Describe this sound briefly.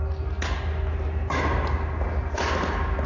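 Badminton rally.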